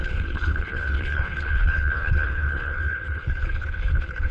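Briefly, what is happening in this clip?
A 65cc two-stroke motocross bike engine running hard over an onboard microphone, its pitch rising and falling as the throttle is worked through the corners, with a steady high whine underneath. Frequent low thumps come from wind and the bumps of the track.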